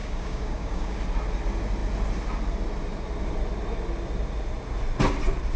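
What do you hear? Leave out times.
Car engine and tyres giving a steady low rumble, heard inside the cabin as the car drives slowly through the enclosed wagon of a car-carrying train.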